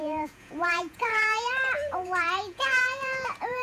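A child's voice singing a nursery-rhyme tune in held, high notes with short breaks between them.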